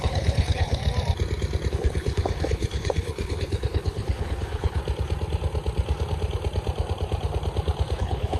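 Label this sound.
pump engine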